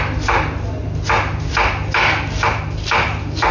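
Chef's knife chopping onion on a wooden cutting board: about eight separate knife strokes, roughly two a second and a little uneven, each a short sharp knock of the blade on the board.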